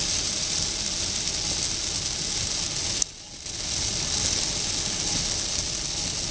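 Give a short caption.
Steady rush of heavy rain and wet-road tyre noise inside a car driving at highway speed through a thunderstorm.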